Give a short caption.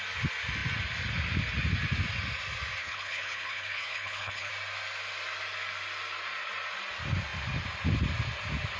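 Belt-driven wood lathe running with a steady hum and hiss while a hand chisel turns a wooden geta bera drum shell.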